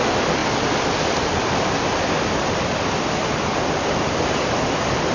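Loud, steady rush of Niagara Falls' water pouring over the falls and churning in the river below, an even noise with no breaks.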